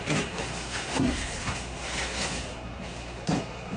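A few short knocks and clatters of craft supplies being handled on a table, the loudest right at the start, with faint handling noise between.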